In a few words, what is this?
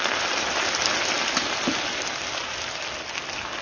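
baklava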